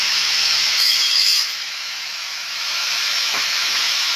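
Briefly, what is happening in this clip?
Electric angle grinder grinding the steel blade of a homemade hoe.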